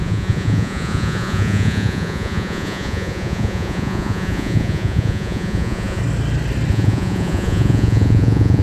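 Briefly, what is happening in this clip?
City street traffic, with motor scooters riding past close by, their small engines rising and fading over a steady low traffic rumble.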